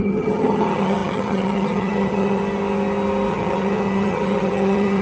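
Electric stand mixer's motor running with a steady hum while it mixes water and yeast, as flour is poured into the turning bowl.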